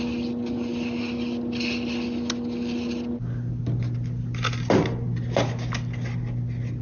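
Cardstock being handled and pressed together: soft paper rustles, with two sharp taps about four and a half and five seconds in, over a low steady hum.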